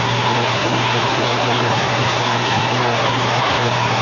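Steady low mechanical hum over even background noise, with a single light click about three and a half seconds in.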